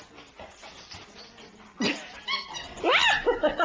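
A dog whining and yipping in short high pitched calls about three seconds in, after a single knock about two seconds in.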